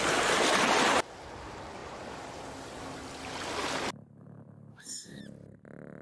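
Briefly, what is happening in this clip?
Surf washing in small waves.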